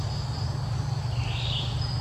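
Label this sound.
insects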